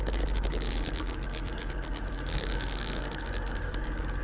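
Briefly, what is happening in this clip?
Motorcycle engine running steadily at low riding speed, with wind rumble on the bike-mounted microphone.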